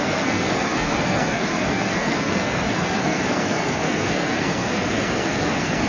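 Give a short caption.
Rushing water of rocky river rapids below a waterfall, a steady, even noise of white water pouring over stones.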